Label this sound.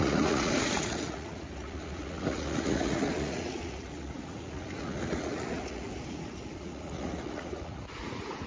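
waves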